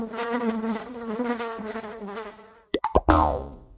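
Mosquito buzzing in a steady, slightly wavering whine for nearly three seconds. The buzz cuts off, then come a few sharp clicks and a heavy thud, and a falling tone that fades away.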